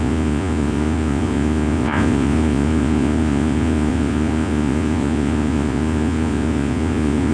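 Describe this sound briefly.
Steady low machine hum that holds unchanged.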